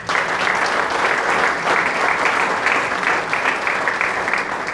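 Audience applauding: a dense, steady mass of hand claps.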